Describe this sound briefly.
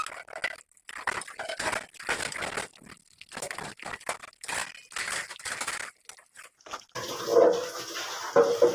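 Hot oil sizzling and crackling as fish cutlets deep-fry in a kadai, stirred with a slotted spoon.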